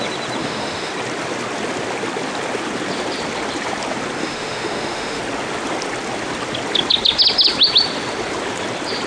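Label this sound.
songbird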